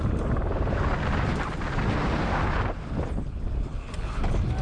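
Wind buffeting the helmet-mounted camera's microphone, mixed with the rattle and scrub of mountain bike tyres on steep loose dirt and rock; the level dips briefly about three seconds in.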